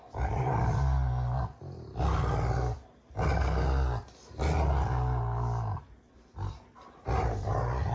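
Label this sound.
dog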